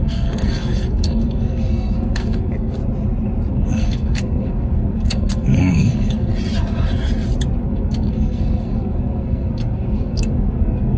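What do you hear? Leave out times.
Eating sounds: a red plastic spoon scraping and clicking in a Dairy Queen Blizzard cup.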